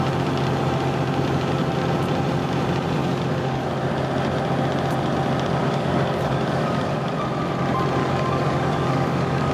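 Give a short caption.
A boat's inboard engine running steadily under way, a constant low hum with no change in speed.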